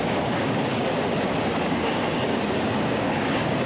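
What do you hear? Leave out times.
Double-stack intermodal freight cars rolling past at close range: steel wheels running over the rail joints in a loud, steady stream of track noise.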